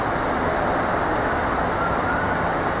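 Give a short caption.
Steady, unbroken running noise of the Promaco RBM 2-40 angle roll's electric motor and gear drive, a constant hum and rush with no starts or stops.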